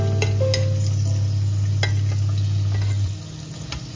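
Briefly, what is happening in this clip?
Oil sizzling as breaded patties and noodle-wrapped balls shallow-fry in a pan, with a few sharp clicks of metal tongs against the pan as the pieces are turned.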